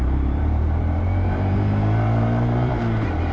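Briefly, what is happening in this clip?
Honda Grom's small single-cylinder engine heard from the saddle.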